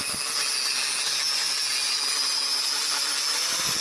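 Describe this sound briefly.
Electric angle grinder with an abrasive disc grinding a metal cleaver blade: a steady high whine with a grinding hiss, and sparks flying off the blade. A few times the motor's pitch sags under load and glides back up as the disc eases off the metal.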